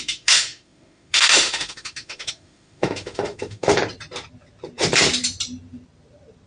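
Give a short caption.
Two Lego spinning tops clashing: sharp plastic clacks at irregular intervals, some in quick rattling runs.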